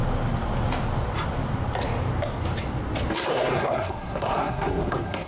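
Scattered clicks, knocks and brief scrapes of a 32mm wrench and the fan clutch being worked loose and handled at the front of a BMW E30's M20 engine, over a steady low hum.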